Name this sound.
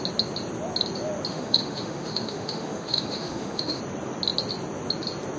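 insect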